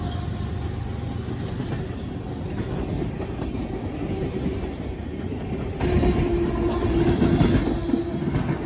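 Freight cars of a CSX train rolling past at speed, their wheels clicking over the rail joints. The sound gets louder about five and a half seconds in, with a steady tone running through it for a few seconds, then fades near the end.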